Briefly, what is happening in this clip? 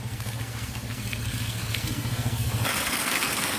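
Water from a hose running into a steel tray of spinach leaves as the leaves are swished and splashed by hand during washing.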